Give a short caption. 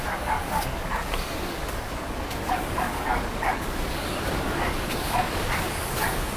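A dog barking and yipping repeatedly in short quick calls, over a steady low rumble of wind on the microphone.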